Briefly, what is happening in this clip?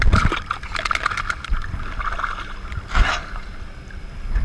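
Shallow lake water sloshing and splashing right at the microphone.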